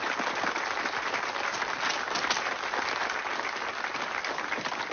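A crowd applauding: many hands clapping at once in a dense, steady patter.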